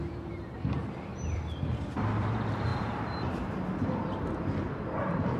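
Scattered clicks and knocks from handling a tripod and levelling a camera on its ball head, over outdoor background noise that grows louder partway through.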